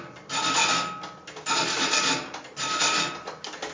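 Hand wire brush scrubbing a freshly welded steel frame in long rasping strokes, about one a second, cleaning the weld.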